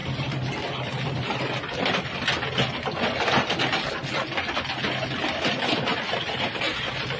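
Crusher machine running with a steady motor hum, with rapid cracking and crunching as material breaks up in it, busiest from about two seconds in.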